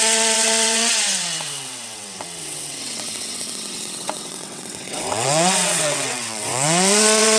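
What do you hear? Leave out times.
Stihl MS 250 two-stroke chainsaw cutting felled sengon logs into lengths: it runs at high revs.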